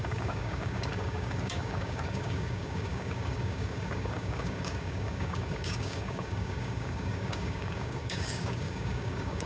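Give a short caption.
Pot of chicken soup boiling steadily on the stove, with scattered small pops and clicks over the bubbling.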